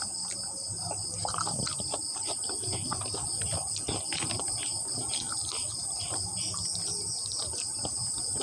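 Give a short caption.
Close-miked eating of crispy fried chicken feet: biting, crunching and chewing.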